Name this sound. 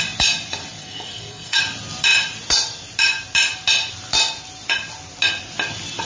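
spoon scraping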